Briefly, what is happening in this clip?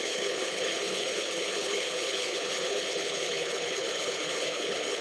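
Personal bullet-style blender's motor running steadily at full speed, the cup pressed down onto the base to keep it going. It is grinding raw beets, carrots and other vegetables into a smooth purée.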